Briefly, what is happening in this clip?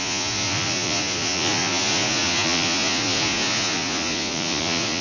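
Steady low machine hum under an even hiss.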